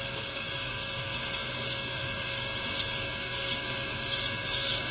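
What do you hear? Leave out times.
Small liquid pump running steadily, circulating water through tubing into a beaker.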